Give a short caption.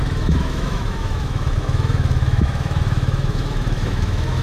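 Suzuki motorcycle engine running at low road speed, with a few short knocks along the way.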